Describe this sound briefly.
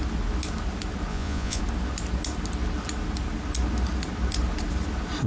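Steel tweezers clicking against the brass plug and small brass lock pins as the pins are worked out of a gutted padlock: a scatter of light, irregular metallic ticks.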